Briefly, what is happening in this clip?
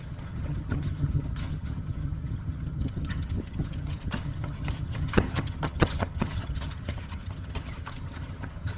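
Running footsteps of a person and a dog on an asphalt driveway: quick irregular scuffs and taps over a steady low rumble.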